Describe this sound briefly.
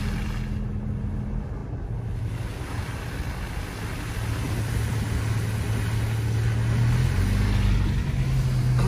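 Car driving on a wet, slushy road, heard from inside the cabin: a steady low engine hum under the hiss of tyres on slush.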